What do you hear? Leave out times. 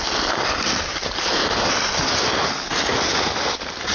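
Footsteps crunching through snow, a series of uneven steps.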